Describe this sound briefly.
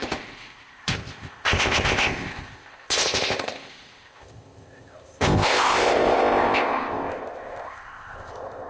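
Machine-gun fire in about nine bursts, mostly short.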